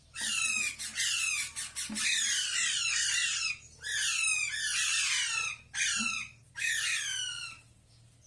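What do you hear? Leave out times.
Green parakeet squawking harshly at a hand in its nest box: long runs of rapid calls, each falling in pitch, broken by two short pauses, while it bites at the fingers.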